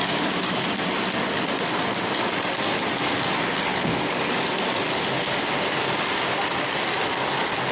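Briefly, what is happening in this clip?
Model railway locomotive pulling a full train of wagons round a test circuit: a steady whirring rumble of small metal wheels on track.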